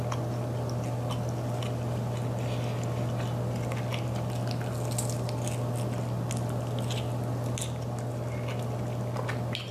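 Close-up chewing and biting of a sauced chicken wing, with scattered wet mouth clicks and smacks, over a steady low hum.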